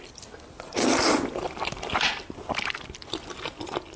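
Close-miked eating sounds of thick spicy fried rice noodles: soft wet chewing and small mouth clicks, with a short, loud, noisy burst about a second in and a sharp click a little after two seconds.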